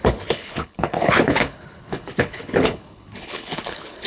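Cardboard packaging of a robot vacuum being opened and handled: a sharp knock just after the start, then several bouts of scraping and rustling as the lid and inner packing are lifted.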